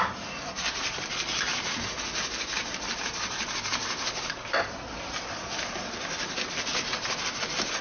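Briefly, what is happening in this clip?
Dry spice rub shaken from a paper bag onto a pork sparerib in a metal roasting pan, with the hand rubbing it into the meat: a faint, steady rustle and patter of granules.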